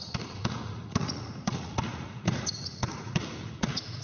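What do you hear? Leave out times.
A basketball dribbled hard and fast on a wooden sports-hall floor.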